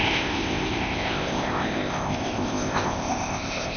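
Jet engines of a Boeing 737 airliner passing close by on its landing approach: a loud, steady rush of jet noise that begins to fade right at the end.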